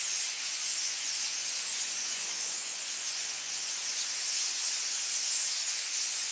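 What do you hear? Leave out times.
A large flock of small birds in the trees all calling at once: a dense, steady, high-pitched chatter of countless overlapping calls.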